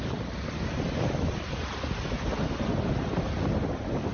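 Strong wind buffeting the microphone over waves breaking on a sandy beach: a continuous loud rumble and wash of surf.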